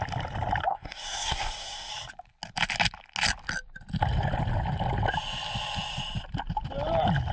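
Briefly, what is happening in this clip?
Scuba diver breathing through a regulator underwater.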